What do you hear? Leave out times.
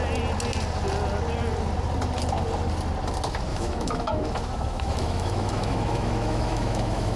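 Small utility vehicle's engine running with a steady low drone as it drives along a rough trail, with occasional knocks and rattles from the bumpy ride.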